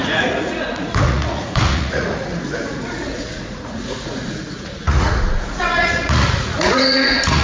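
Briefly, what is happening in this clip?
Basketball game in an echoing gym: the ball bouncing on the court floor with scattered thuds, under the voices of players and spectators.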